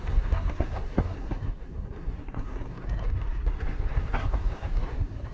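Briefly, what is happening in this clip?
Mountain bike riding down a dirt singletrack: wind buffets the microphone under a steady low rumble of tyres on dirt, with scattered sharp rattles and knocks from the bike over roots and rocks.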